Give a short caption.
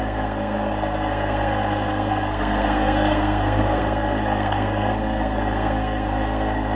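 John Deere 1025R compact tractor's three-cylinder diesel engine running steadily while it powers the backhoe digging in hard, dry ground.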